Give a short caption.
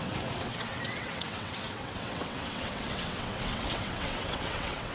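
Road traffic running by a street stall, with scattered sharp knocks of a knife chopping and prying into durian husks.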